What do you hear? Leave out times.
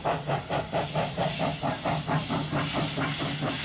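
QR C17-class 4-8-0 steam locomotive C17 974 working a passenger train, its exhaust beating in a fast, even rhythm over a constant hiss of steam.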